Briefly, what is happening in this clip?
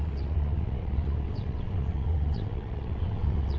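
Outdoor city ambience.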